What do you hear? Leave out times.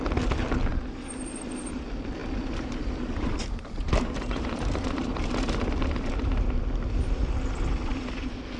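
Santa Cruz Bronson mountain bike running fast down a dry dirt trail: a continuous rush of wind and tyre noise.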